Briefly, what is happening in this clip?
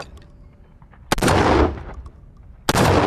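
Five shots from a GForce Arms GF12AR 12-gauge semi-automatic AR-style shotgun firing 2-shot steel waterfowl loads, the action cycling cleanly between them.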